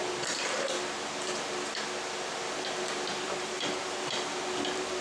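Scattered light clicks and taps of tools and workpieces being handled on a shop table, with a short scraping rasp about half a second in.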